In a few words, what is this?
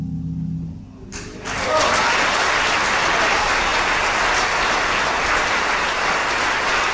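applause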